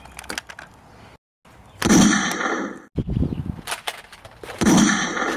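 Nerf blasters clicking as they are primed and fired, with two loud, near-identical bang-like bursts about three seconds apart.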